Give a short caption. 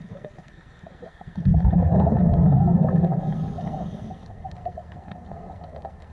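Scuba diver's breathing heard underwater.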